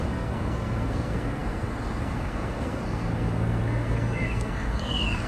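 Steady outdoor background noise with a low hum running under it, and a few short bird chirps, mostly in the second half.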